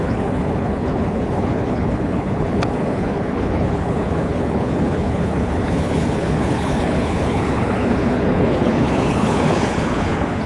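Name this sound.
helicopter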